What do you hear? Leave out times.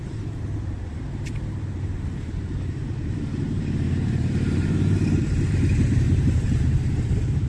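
Car passing by.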